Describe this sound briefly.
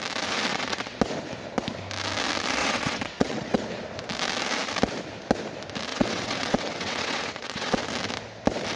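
Fireworks display in a continuous barrage.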